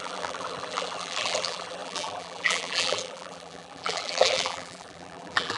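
Water poured into a pressure cooker of sautéed vegetables and masala, then a metal ladle stirring the liquid, with short scrapes and knocks against the pot.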